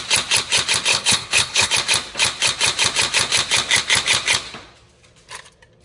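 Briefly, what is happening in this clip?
Tokyo Marui HK416D Devgru Next Generation Recoil Shock airsoft electric gun firing on full auto in several long bursts of rapid, evenly spaced shots.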